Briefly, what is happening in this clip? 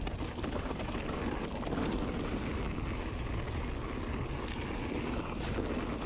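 Ride noise of a Scott Ransom 900 mountain bike descending a dirt singletrack: wind rushing over the microphone, tyres rolling over the dirt, and scattered knocks and rattles from the bike over rough ground.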